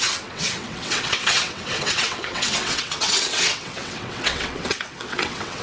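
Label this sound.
paper handling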